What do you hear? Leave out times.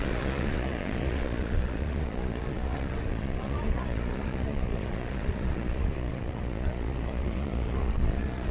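Beach ambience: gentle surf washing on the shore and a steady wind buffeting the microphone, with the chatter of a crowded beach beneath.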